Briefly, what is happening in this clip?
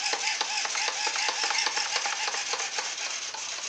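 Small brushed electric motor spinning a two-blade air propeller on a radio-controlled boat: a steady whir with a rapid crackle.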